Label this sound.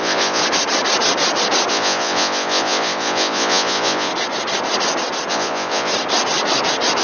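sandpaper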